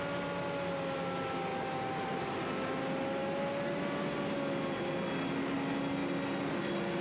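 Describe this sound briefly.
Farm machinery running steadily: a continuous droning hum whose pitch wavers slightly, over a constant rush of noise.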